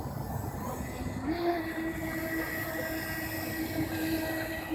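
Small radio-controlled jet boat, a modified NQD Tear Into, running at speed: a steady high motor whine that steps up in pitch about one and a half seconds in, then holds level.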